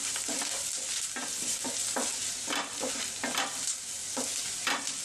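Onions and spices sizzling in ghee in a non-stick frying pan, with a wooden spatula scraping and stirring them in repeated, uneven strokes over a steady hiss.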